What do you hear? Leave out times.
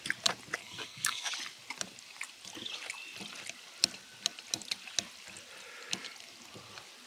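Wooden chopsticks clicking and scraping against stainless steel bowls as noodles are stirred into broth: irregular light taps throughout.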